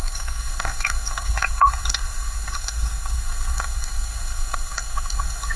Rokiškis, Lithuania. under little bridge
Snowy day. Wet melting snow falls down from the bridge. Hydrophone recording.